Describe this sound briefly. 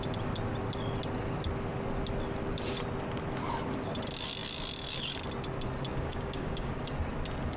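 Spinning reel clicking in irregular runs of sharp ticks while a hooked tarpon pulls hard against the bent rod.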